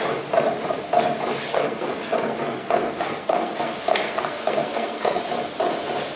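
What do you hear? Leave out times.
Homemade two-cylinder, slow-running Stirling engine running steadily, its crank and wire linkages giving a fast, even, rhythmic clicking.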